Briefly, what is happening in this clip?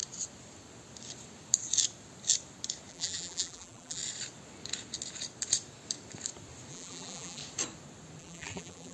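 Quick, irregular, light metallic clicks and scrapes as a screwdriver tip works the brass ball cage of a small ball bearing held in the fingers, the balls and cage shifting. The clicks are faint.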